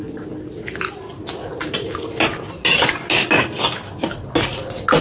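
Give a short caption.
Metal spoons clinking and scraping against steel plates as two people eat, in irregular quick strikes; a few strikes ring briefly.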